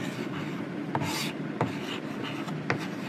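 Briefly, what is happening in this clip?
Chalk writing on a chalkboard: a string of sharp, irregular taps of the chalk striking the board.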